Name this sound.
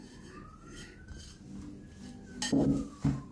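plate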